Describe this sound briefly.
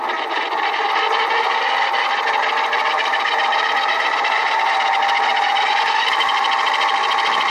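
36 V 250 W geared hub motor (CS250HL-DBX13) of an electric scooter spinning its rear wheel with no load, giving a steady whirring gear whine.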